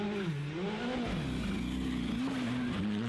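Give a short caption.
Rally cars' engines revving hard and dropping away again and again through gear changes as the cars pass one after another on a gravel stage, with gravel spraying from the tyres and sharp cracks among the revs.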